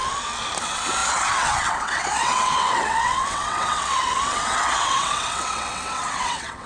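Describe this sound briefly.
Radio-controlled Huan Qi mini buggy driving.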